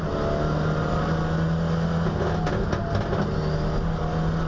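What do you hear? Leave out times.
Ford Sierra Cosworth's turbocharged four-cylinder rally engine heard from inside the cabin at full attack, its revs climbing and dropping over and over through gear changes and braking.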